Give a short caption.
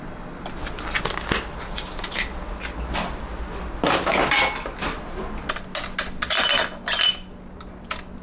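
Irregular light metallic clinks and clicks, some in quick clusters, over a faint steady low hum.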